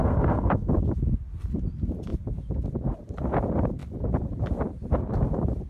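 Wind buffeting the microphone in an uneven low rumble, with footsteps climbing concrete stairs.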